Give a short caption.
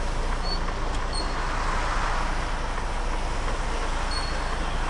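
Freightliner Cascadia semi truck's diesel engine running steadily, a constant low rumble.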